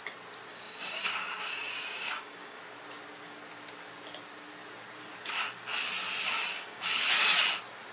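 Cordless drill running in three short bursts of a second or so each, driving the shaft of a 0.75 kW water-pump motor that is being tested as a generator. The last burst, near the end, is the loudest.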